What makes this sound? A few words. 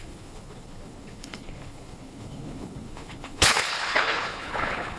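rifle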